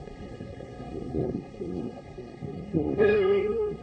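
CFR Marfa class 060-DA (LDE2100) diesel-electric locomotive sounding one short, steady horn blast about three seconds in, lasting under a second, over a low rumble as it approaches.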